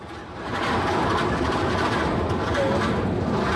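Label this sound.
laughter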